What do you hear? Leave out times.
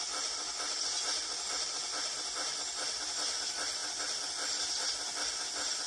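YouChoos sound decoder in a Hornby Royal Scot model locomotive, playing a steam engine's running sound through its small speaker: a steady, even run of hissing exhaust chuffs.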